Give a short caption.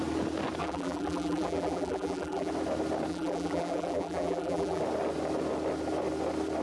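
A small boat's motor running steadily while underway, its note holding even, with water rushing past the hull and wind on the microphone.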